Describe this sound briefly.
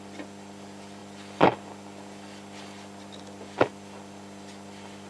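AWA Radiola 467MA valve radio's speaker giving a steady mains hum with faint hiss as a knob is turned between stations.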